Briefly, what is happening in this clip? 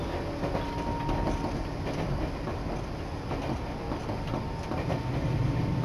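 Running noise heard inside an electric commuter train on the move: a steady rumble of wheels on rail with a faint steady whine.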